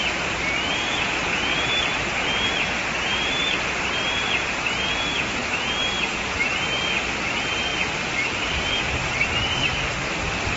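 Bald eagle nestling giving a faint, steady series of thin, high peeping calls, about one a second, each note rising and then levelling off. These are begging calls for food.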